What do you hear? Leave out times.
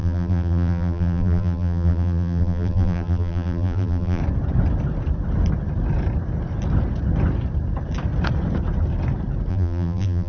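Toyota's engine running while driving on a rough gravel road, heard from inside the cabin, with tyre and road noise and scattered short knocks and rattles from the rough surface.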